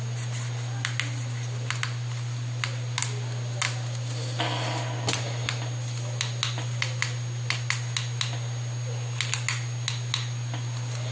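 Plastic keypad buttons of an iKU V100 feature phone clicking as they are pressed: about twenty irregular presses, some in quick pairs, over a steady low hum.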